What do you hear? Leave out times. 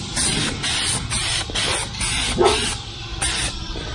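Aerosol can of black spray paint hissing in sweeping passes as a guide coat is laid over primer. There are many short clicks throughout and a few brief pauses.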